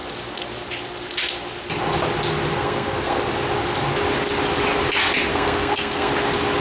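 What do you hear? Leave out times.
Steady rain falling, with scattered drips splattering on a hard surface.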